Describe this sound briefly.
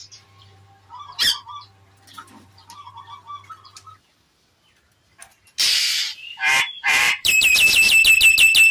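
Nias hill myna calling: loud pitched whistles and harsh, rasping calls in bouts.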